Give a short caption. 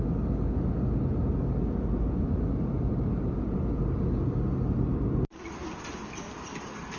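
Steady drone of an airliner cabin: engine and airflow noise with a constant low hum.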